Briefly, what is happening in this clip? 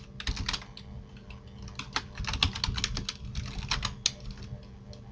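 Computer keyboard being typed on.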